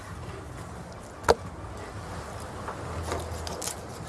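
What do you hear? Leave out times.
Fish being cleaned with a knife.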